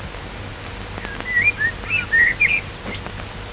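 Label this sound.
bird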